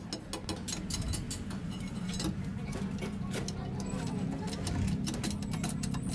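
Irregular metallic clicks and knocks of tools working on a truck's underside, several a second, over a steady low engine hum.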